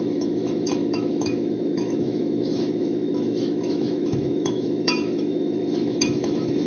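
Metal wire whisk stirring dry flour in a glass measuring bowl, its wires tapping and clinking against the glass at an uneven pace, with sharper clinks about five and six seconds in, over a steady low hum.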